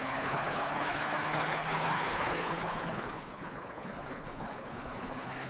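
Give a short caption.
MINI Countryman driving at speed: a steady engine hum that edges up in pitch, over tyre and wind noise.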